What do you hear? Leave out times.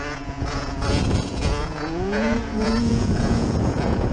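Small supermoto motorcycle engines revving hard, their pitch climbing and dropping again and again through gear changes, as one bike is held up on its back wheel in a wheelie. Wind rushes over the microphone.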